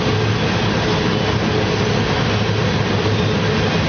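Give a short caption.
Freight cars of a long mixed freight train rolling steadily past, wheels running on the rails with a continuous rumble.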